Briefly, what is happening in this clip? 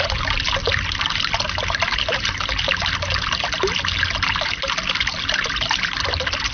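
Water trickling and splashing steadily into a garden pond from a small rock waterfall, a continuous patter with many small droplet ticks.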